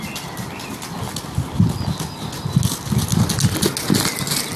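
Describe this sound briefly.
A pony's hooves thudding softly on a cushioned arena surface at trot.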